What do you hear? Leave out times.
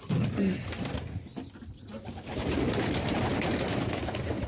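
Domestic pigeons cooing while they feed, with scattered sharp clicks.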